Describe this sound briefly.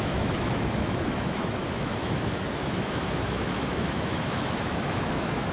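Ocean surf.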